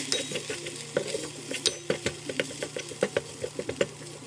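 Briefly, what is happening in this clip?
Konjac rice and green onion sizzling in a coated frying pan while a wooden spatula stirs and scrapes it, with scattered knocks against the pan.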